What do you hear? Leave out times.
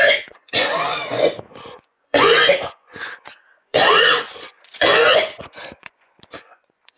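Repeated loud, harsh coughing.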